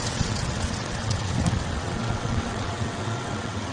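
Oil sizzling on a flat iron griddle used for pan-frying potstickers: a steady hiss, with a low hum underneath.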